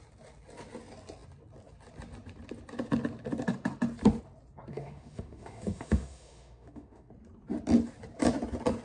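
A knife scraping and sawing through packing tape and the cardboard of a shipping box, in quick irregular strokes with handling knocks, loudest around the middle and near the end.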